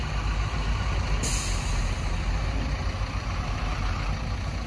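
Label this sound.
backhoe engine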